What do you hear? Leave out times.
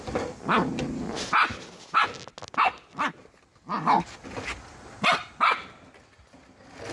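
Corgi puppy barking in short, separate yaps, about ten in all.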